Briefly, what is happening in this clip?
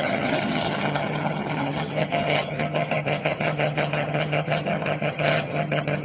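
A Mazda RX-7's turbocharged rotary engine revs high during a tyre-smoking burnout, its pitch swinging up and down.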